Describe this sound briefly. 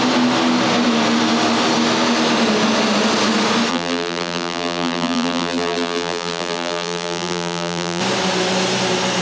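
Turbocharged diesel engine of a light limited super stock pulling tractor running wide open under load on the sled.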